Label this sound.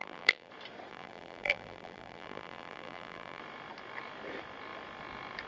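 hammer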